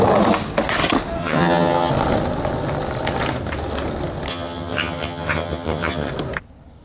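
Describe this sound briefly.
Skateboard wheels rolling over paving stones, growing louder.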